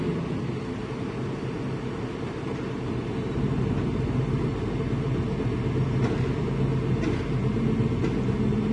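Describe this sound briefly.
Volvo EC210B excavator's diesel engine running hard under hydraulic load.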